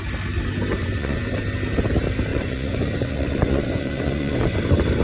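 Hero motorcycle's single-cylinder four-stroke engine running under way, with wind rush over the microphone.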